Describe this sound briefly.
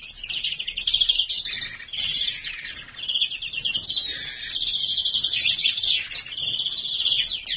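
European greenfinch singing: a continuous run of rapid twittering trills.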